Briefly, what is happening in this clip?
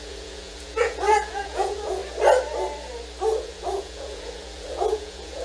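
A dog barking.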